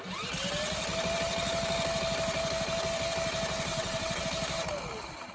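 Cummins Onan P4500i generator cranking on its electric starter with the spark plug out. A click as it engages, then a quickly rising whine that holds steady over a fast even chugging, winding down near the end. The engine does not fire because there is no spark, a fault the owner traces to a bad indicator-light part.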